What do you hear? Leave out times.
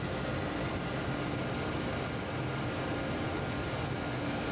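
Ship's boiler-room machinery running: a loud, unchanging drone with a few faint steady whines in it.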